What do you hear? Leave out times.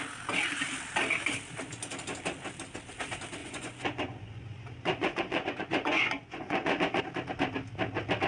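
Steel spatula scraping and clinking against an iron tawa as a batter paratha is flipped and pressed down in oil, with the oil sizzling.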